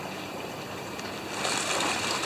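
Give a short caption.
Backpack zipper being worked.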